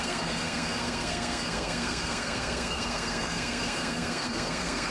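Steady indoor background hum with a constant rushing hiss, as of running machinery such as fans or water pumps, with no change throughout.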